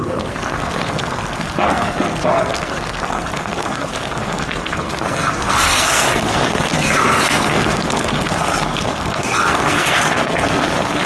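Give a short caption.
Thick vegetable curry simmering and bubbling in an open steel kadai, with a few louder spells of a ladle stirring and scraping the pan.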